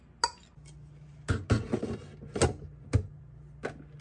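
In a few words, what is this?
rice cooker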